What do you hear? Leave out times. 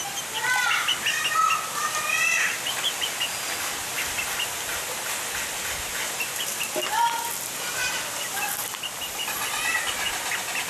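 Short chirping bird calls, typical of chickens, over a steady noisy background.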